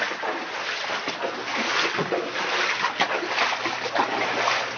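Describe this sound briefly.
Footsteps wading through shallow floodwater over a wooden floor, an uneven splash and swish with each step.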